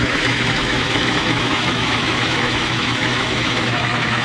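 Food processor running continuously, its blade puréeing a watery mix of softened dried chiles, garlic and soaking water. A steady low motor hum sits under an even whir.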